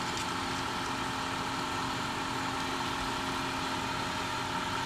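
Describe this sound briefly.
Mercedes-Benz M111 four-cylinder petrol engine idling steadily with the bonnet open.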